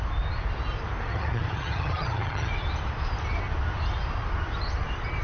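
Birds calling faintly now and then over a steady low rumble, with a few brighter, falling chirps near the end.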